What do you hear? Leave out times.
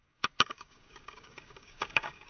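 Steady low rumble of a running vehicle.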